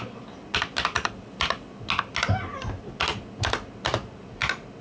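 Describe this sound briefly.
Typing on an E-YOOSO Z737 mechanical TKL keyboard fitted with yellow three-pin linear switches.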